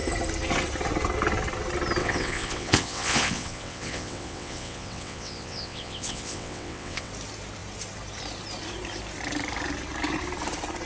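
African elephant making low rumbling, growl-like calls at close range, with a sudden loud noisy burst about two and a half seconds in. Small birds chirp throughout in short falling notes.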